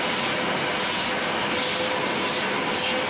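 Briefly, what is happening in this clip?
Canister vacuum cleaner running steadily with a high whine and rush of air, its hose nozzle being run over a dog's short coat. The level swells briefly a couple of times as the nozzle moves.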